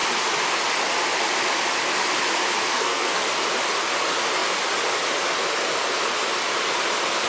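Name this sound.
running water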